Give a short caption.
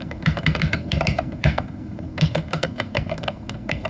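Amiga 2000 computer keyboard being typed on, fast runs of key clicks and clacks broken by short pauses.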